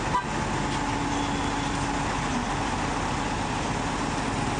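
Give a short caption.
Heavy diesel engine of a truck crane running steadily while hoisting a wrecked truck.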